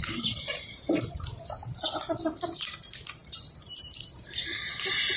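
Raw baby crab shells being broken apart by hand and chewed: a run of small, sharp cracks and crunches, with a longer hiss near the end.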